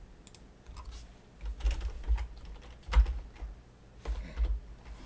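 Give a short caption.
Computer keyboard typing and mouse clicks: irregular single key taps and clicks, some with a dull low thump.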